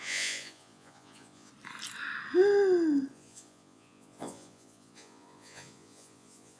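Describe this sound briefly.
Eating sounds: kimbap being chewed, with training chopsticks clicking on the bowl and light knocks as the bowl is moved.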